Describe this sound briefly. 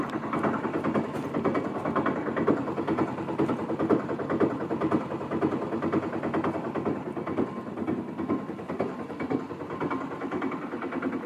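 A small motor running steadily with a rough, dense buzz.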